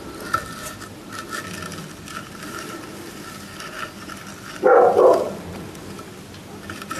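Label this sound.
wire brush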